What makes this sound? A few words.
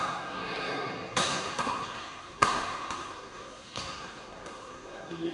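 badminton racket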